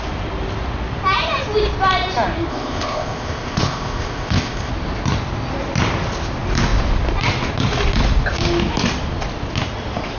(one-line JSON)
{"title": "AfricanTide, Igglehorst, Dortmund - Corinas ball game...", "date": "2017-05-15 10:15:00", "description": "Corina is one of the ladies looking after the children at AfricanTide Igglehorst.", "latitude": "51.51", "longitude": "7.41", "altitude": "87", "timezone": "Europe/Berlin"}